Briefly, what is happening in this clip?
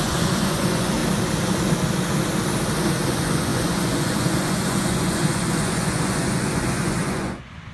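Hot-air balloon propane burner firing in long blasts, a loud steady rush of noise.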